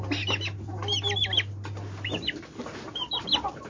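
Chickens calling: short high-pitched calls in quick groups of three or four, with a few lower clucks early on. A low steady hum underneath stops a little past halfway.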